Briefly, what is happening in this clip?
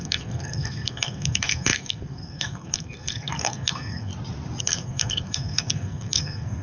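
Crackling and snapping of a live freshwater crab's shell as it is pried apart by hand and its top shell pulled off. It comes as a faint, irregular run of small sharp clicks and crunches.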